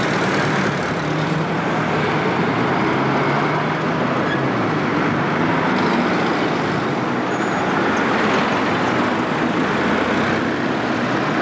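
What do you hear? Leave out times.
Diesel bus engines running and pulling away through street traffic, their pitch rising and falling, over a steady background of road noise.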